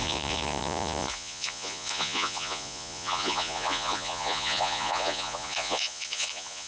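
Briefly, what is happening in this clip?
Puppy paddling and splashing through shallow lake water.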